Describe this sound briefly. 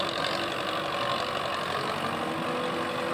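Farm machinery engines running, led by a tractor pulling a trolley, and growing steadily louder as it draws near. In the later part a steady droning whine joins in.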